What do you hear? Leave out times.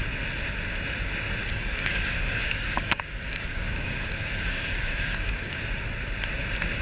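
Wheeled dog-sled rig rolling over packed snow: a steady hiss and crunch from the tyres, with a few sharp knocks and rattles from the frame.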